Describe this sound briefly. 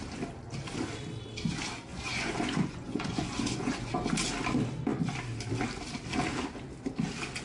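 A hand squelching and sloshing wet marinated chicken pieces around an aluminium pot, with irregular knocks and clicks against the pot's metal side.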